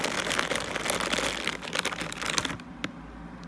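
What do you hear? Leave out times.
Mothballs being set down one by one on a bed of crushed moth crystals in a plastic tub: scattered sharp clicks.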